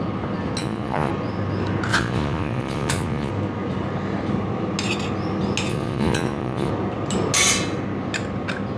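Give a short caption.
Clinks, scrapes and knocks of metal against metal and glass as a stainless steel idiyappam press is filled with chocolate rice-flour dough.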